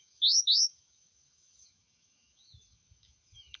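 Caged caboclinho (a Sporophila seedeater) calling: a short falling whistle, then two loud quick upslurred whistles within the first second, followed by a few faint notes.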